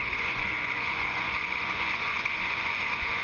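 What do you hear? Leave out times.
Racing quad (ATV) engine running hard at speed over a dirt track, heard from a camera mounted on the quad.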